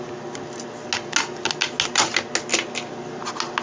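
Small plastic toy pieces being handled and set down on a hard tabletop: a run of irregular sharp clicks and taps starting about a second in, over a faint steady hum.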